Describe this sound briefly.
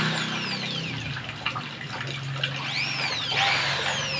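Corded electric drill run off-load in several bursts, its motor whine rising as the trigger is squeezed and falling away as it is released.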